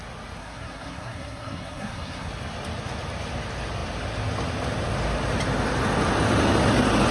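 BR Peak-class diesel locomotive's Sulzer engine working as it hauls its train towards the listener and passes close by. It grows steadily louder, with the engine tone strongest near the end.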